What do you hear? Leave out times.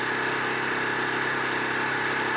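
Small boat's motor running steadily while under way.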